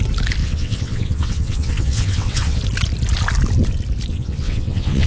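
Water splashing and trickling in many small irregular splashes over a heavy, steady low rumble.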